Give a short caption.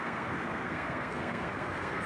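River water rushing steadily, an even unbroken hiss.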